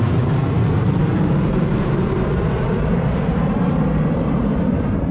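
Loud, steady rush of jet noise from an F-22 Raptor's twin turbofan engines passing overhead, growing duller as the high end fades while the jet draws away.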